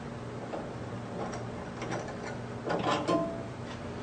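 Hand screwdriver backing small screws out of a metal bandsaw blade guard: faint scattered clicks and ticks of steel on steel, with a brief cluster of small metallic clinks about three seconds in.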